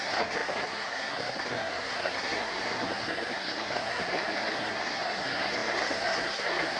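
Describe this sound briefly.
Typhoon-force wind and heavy driving rain: a loud, steady rush of noise that shifts in tone a couple of times.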